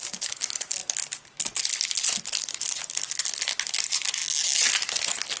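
Foil wrapper of a Yu-Gi-Oh booster pack crinkling and crackling as it is torn open and peeled back by hand, dying away near the end.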